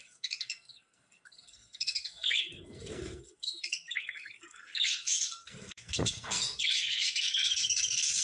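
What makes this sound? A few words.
budgerigar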